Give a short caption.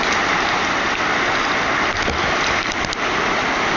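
Rushing whitewater of a river rapid, a steady loud rush.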